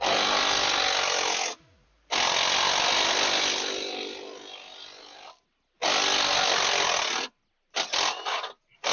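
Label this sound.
power tool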